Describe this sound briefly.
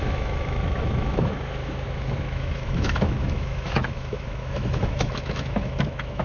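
A boat's engine running steadily at a low idle hum.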